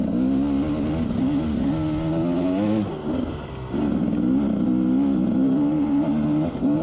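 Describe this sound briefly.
Off-road motorcycle engine under a rider's constant throttle changes while climbing a rocky trail.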